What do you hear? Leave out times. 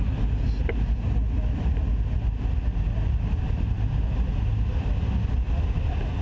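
Cabin noise of an MD-82 airliner taxiing: a steady low rumble from its rear-mounted Pratt & Whitney JT8D turbofans at low power, with a few faint clicks.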